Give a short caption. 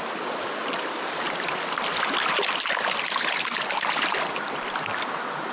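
Steady rush of a flowing stream.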